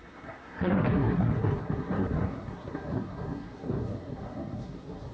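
A clap of thunder: a sudden loud crack about half a second in, followed by several rumbling peaks that die away over the next few seconds.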